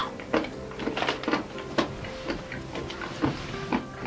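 Salted cashew nuts being chewed: a scattered run of short, crisp crunches and mouth clicks.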